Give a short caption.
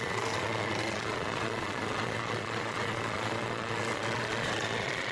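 Handheld percussion massage gun running steadily, its head rapidly hammering against the muscles of a person's back and neck.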